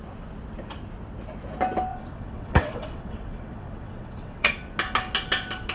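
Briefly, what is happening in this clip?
Metal utensil knocking and scraping against a stainless-steel mixing bowl of almond cream: a few separate knocks, one of them a heavy thump.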